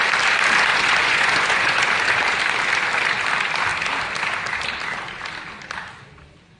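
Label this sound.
applause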